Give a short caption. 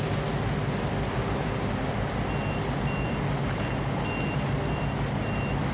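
A steady low engine rumble.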